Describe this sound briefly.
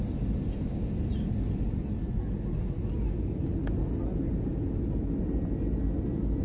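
Airliner cabin noise in flight: the jet engines and rushing air heard from inside the cabin as a loud, steady low drone, with a faint high whine over it.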